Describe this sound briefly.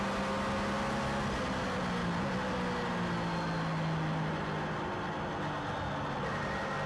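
Onboard sound of a Trans Am race car's engine at racing speed, running at high revs and climbing in pitch as it accelerates out of a corner.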